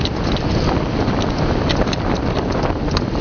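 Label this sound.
bicycle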